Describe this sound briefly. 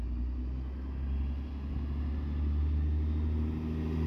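Dennis Trident double-decker bus pulling away from a stop, its diesel engine drone rising in pitch as it accelerates through the gears.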